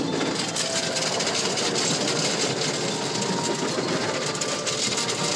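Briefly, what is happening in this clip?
Automatic car wash brushes and water spray scrubbing over the car, heard from inside the cabin: a steady rush of water with rapid slapping against the glass and body.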